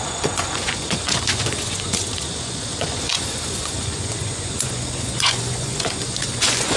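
Chili peppers being picked by hand and dropped into a plastic basket: scattered soft snaps and clicks at irregular intervals over a quiet background.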